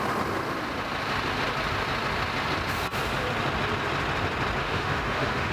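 Scania V8 diesel truck engine idling steadily, a low even rumble with a brief dip about three seconds in.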